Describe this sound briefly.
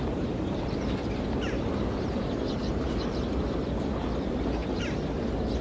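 Outdoor winter ambience.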